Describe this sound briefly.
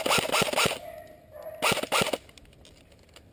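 A dog barking.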